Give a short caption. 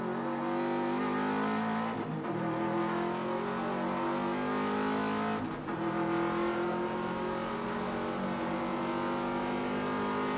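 Subaru WRX's turbocharged flat-four engine driven hard.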